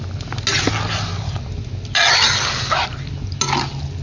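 Wooden spoon stirring a thick soya bean and tomato stew in a large aluminium pot: three wet, scraping strokes, the loudest about two seconds in.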